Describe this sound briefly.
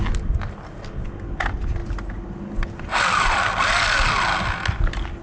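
Small electric motor of a toy RC car whirring in two short bursts as its wheels spin freely while the car is held in the hand.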